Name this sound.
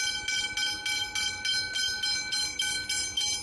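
crossing bell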